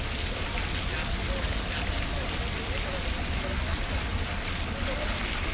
essen, willy brandt platz, fountain
A floor fountain nearby a main street. Water sound nearly overwhwelmed by the passing traffic and passengers walking by. Nearby a group of alcohol drinking people. // the fountain seems to be new, as the topographic picture still shows a taxi stand here//
Projekt - Stadtklang//: Hörorte - topographic field recordings and social ambiences